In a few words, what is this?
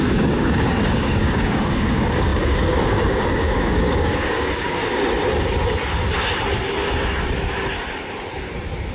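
jet airliner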